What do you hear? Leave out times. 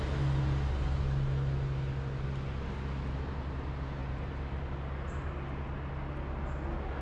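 Traffic on a busy road: a steady rush of passing vehicles.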